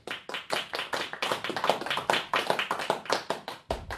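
A small audience clapping in a small room, the individual hand claps distinct and irregular, following the final piano chord of a classical performance.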